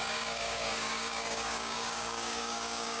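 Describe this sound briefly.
Heavy electric disc sander with a 40-grit disc grinding epoxy paint and gelcoat off a fiberglass boat hull.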